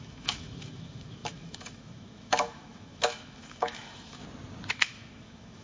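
A knife chopping at a thin wooden pole: about seven sharp woody knocks at irregular intervals, two of them close together about four and a half seconds in.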